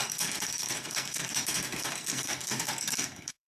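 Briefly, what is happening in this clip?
K'nex ball machine running.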